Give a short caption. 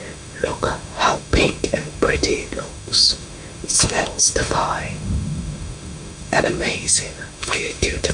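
A woman whispering softly close to the microphone in short breathy phrases, with a few small clicks and taps between them.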